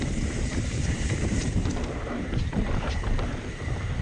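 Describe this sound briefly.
Mountain bike rolling down a wet dirt-and-rock trail: tyre noise and a constant clatter of knocks and rattles from the bike over the bumps, with wind buffeting the microphone.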